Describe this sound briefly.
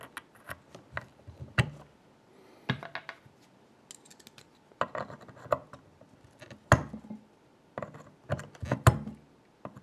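Pliers gripping and slipping on a small drilled metal plug in a lock cylinder held in a vise: irregular sharp metal clicks and short scrapes as the jaws catch and lose their hold, failing to pull the plug out.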